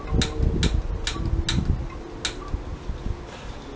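Piezo pilot igniter on a gas water heater clicking as its button is pressed again and again to light the pilot: about five sharp clicks a little under half a second apart, then a pause.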